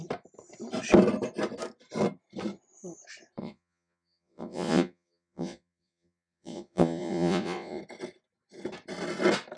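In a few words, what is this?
glass panel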